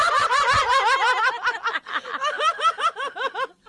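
Women laughing loudly in quick, repeated high-pitched ha-ha bursts, in two runs with a brief break about halfway. The laughter dies away just before the end.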